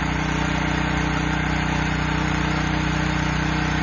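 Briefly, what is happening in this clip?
The 196 cc Kohler single-cylinder engine of a rear-tine tiller running steadily under load as its tines churn garden soil. It grows gradually louder.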